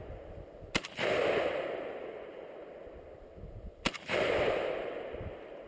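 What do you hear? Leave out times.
Romanian AK-47 rifle firing 7.62×39 mm rounds close up.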